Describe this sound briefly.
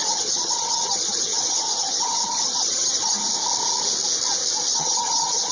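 A dense, steady chorus of insects with a fast pulsing trill, high in pitch.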